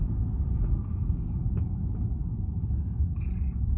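Steady low rumble of road and engine noise inside a moving car's cabin, with the windows rolled up.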